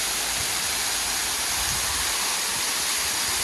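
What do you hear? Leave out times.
Small waterfall pouring down a rock face, heard close up as a steady, dense rush of falling and splashing water.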